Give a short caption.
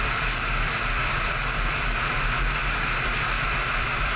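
Motorcycle cruising at a steady speed.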